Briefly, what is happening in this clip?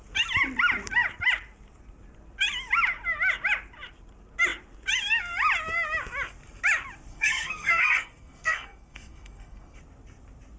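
Newborn puppy squealing and whining in quick, high, wavering cries. The cries come in bursts.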